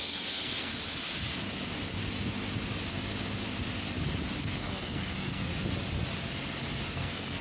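Loud, steady machinery noise on an offshore drilling rig floor: a constant low hum under a broad hiss, with a few rougher rumbles from about four seconds in.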